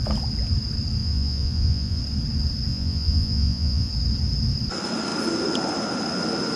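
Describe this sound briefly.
Crickets trilling in one steady, continuous high tone.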